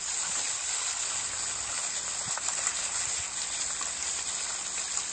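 Steady hiss of a pressurized spray from a hose nozzle directed at the disassembled bolt of a Lynks 12 AK-pattern shotgun, blasting out dirt and fouling during cleaning.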